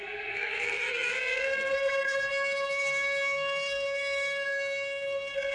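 Siren wailing to mark the start of a memorial act: its pitch climbs over the first second and a half, holds one steady tone, and begins to fall away near the end.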